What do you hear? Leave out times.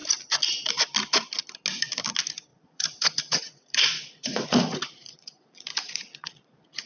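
Scissors snipping through thin aluminum soda-can sheet, a quick irregular run of sharp clicks and crinkles as the metal is cut and handled.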